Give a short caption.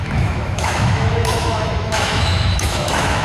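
Badminton rally in an echoing sports hall: rackets striking the shuttlecock and feet landing on the wooden court floor in quick irregular sharp hits, with short high-pitched squeaks of shoes on the floor between them.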